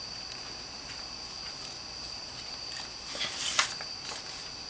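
Paper pages of a small homemade book being turned by hand: a few faint rustles and clicks, the clearest about three and a half to four seconds in, over a faint steady high-pitched whine.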